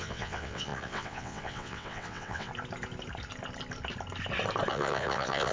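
Water bubbling in a glass bong as vapour from a vaporizer is drawn through it by a long inhale. The bubbling gets thicker and louder about four seconds in.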